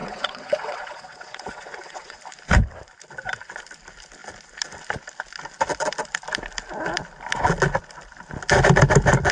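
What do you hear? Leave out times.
Underwater sound picked up below the surface on a reef: scattered sharp clicks and gurgling water.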